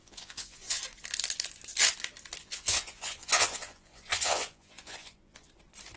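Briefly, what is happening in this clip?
Wrapper of a hockey trading-card pack being torn open and crinkled.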